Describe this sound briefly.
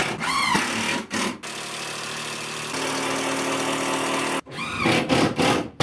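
Cordless drill driving screws into OSB sheathing: repeated short runs of the motor.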